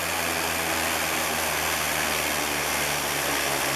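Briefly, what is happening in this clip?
De Havilland Canada DHC-6 Twin Otter's PT6A turboprop engines running steadily at the dock, a propeller drone with a thin high turbine whine over it.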